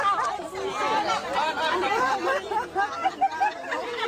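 Speech only: several women chatting, voices overlapping in lively conversation.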